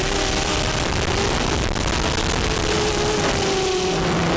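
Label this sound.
drone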